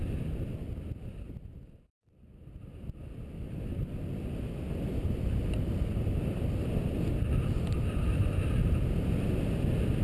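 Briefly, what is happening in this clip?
Wind noise on the microphone of a pole-mounted camera on a paraglider in flight: a steady low rushing.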